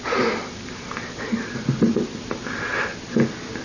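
A person's sniff or sharp breath just after the start, followed by a few short, low vocal sounds and breaths from the people in the conversation.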